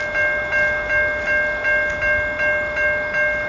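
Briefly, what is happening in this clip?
A faint steady rush.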